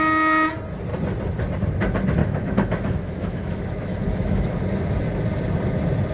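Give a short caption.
Train running on the rails, heard from the driver's cab: a steady rumble with wheel clicks over rail joints and points.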